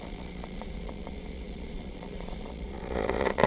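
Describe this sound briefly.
Motorboat engine running steadily at speed while towing an inflatable tube, with a rush of wind and water.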